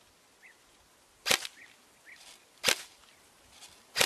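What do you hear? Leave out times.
Airsoft carbine firing single shots.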